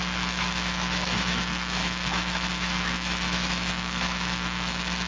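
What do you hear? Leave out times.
Low steady electrical mains hum from the microphone and sound system, over faint room noise.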